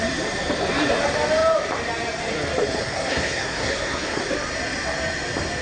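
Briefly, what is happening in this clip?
Several people talking and calling out indistinctly, over a steady hiss.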